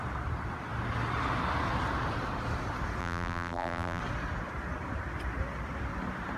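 Steady rumble of road traffic, swelling for a second or so about a second in.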